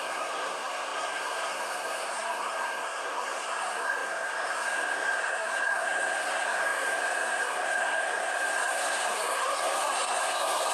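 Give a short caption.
Small gas-turbine engine and coaxial rotors of a 1/5-scale RC Kamov Ka-32 model helicopter in flight: a steady high whine over the rush of the rotor blades, growing steadily louder as the helicopter comes closer.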